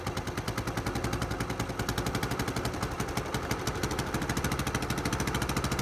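Small carburetted petrol engine idling with its fuel line off, running on the petrol left in the carburettor. Its idle speed is raised by turning the carburettor's idle screw, and the running gets louder about two seconds in.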